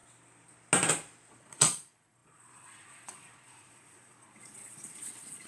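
Metal ladle moved in a pot of coconut milk and water, giving two loud knocks about a second apart, then liquid moving quietly against the pot. A faint steady low hum stops about a second before the end.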